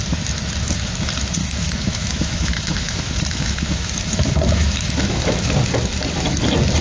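Marinated pork barbecue sizzling and crackling on a grill, fat and sauce spitting in small pops over a steady hiss. A brief low thud comes about four and a half seconds in.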